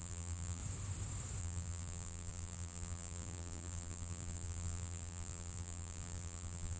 In my garden, listening to... you !
Zoom H4n + Soundman OKM II classic